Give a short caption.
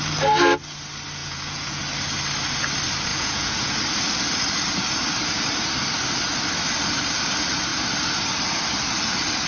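Miniature live-steam locomotive's whistle.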